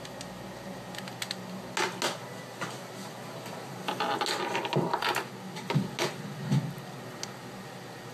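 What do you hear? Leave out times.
Irregular plastic clicks and clacks from a hand-built 5x7x7 cuboid twisty puzzle being handled and turned in the hand.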